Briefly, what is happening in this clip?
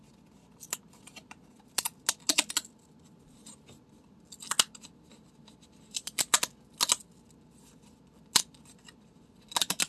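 Perforated paper tabs on a pull-tab lottery ticket being torn open one after another.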